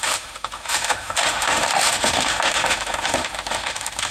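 Thin plastic nursery pot crackling as it is squeezed and pulled off a philodendron's root ball, with chunks of aroid potting mix rattling and pattering into a plastic tray. The clatter is busiest in the middle.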